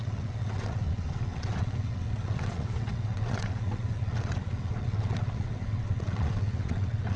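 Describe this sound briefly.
Strong wind buffeting the microphone in a steady low rumble, while a loose plastic grain storage bag flaps and crackles irregularly in the gusts.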